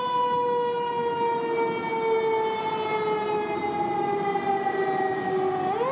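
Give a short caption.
Fire truck mechanical siren, spun up sharply several times and left to coast slowly down in pitch between each wind-up.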